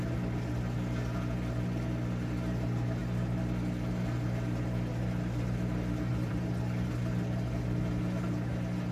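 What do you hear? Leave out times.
Top-loading washing machine running with a steady, unchanging low electric hum, while its drum stays still.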